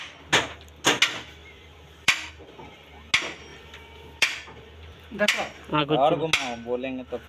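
Sharp metal-on-metal knocks, one every second or so at uneven spacing, each ringing briefly, over a steady low hum.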